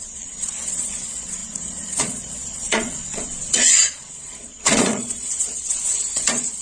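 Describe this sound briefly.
A steel spatula scraping and tapping on an iron tawa as aloo parathas are turned and pressed, over a steady sizzle of frying in oil.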